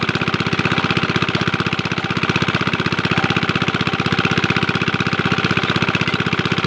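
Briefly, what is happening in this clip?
Small single-cylinder Chinese diesel engine running steadily at a fast, even beat while it drives a water pump, with water splashing from the pump outlet.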